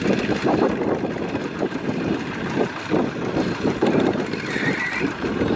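A two-wheel walking tractor's single-cylinder diesel engine running under load with an uneven pulse as it drags a trailer of rice sacks through deep mud.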